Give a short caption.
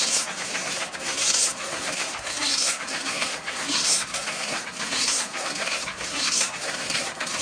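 Funsun DTF printer printing onto film.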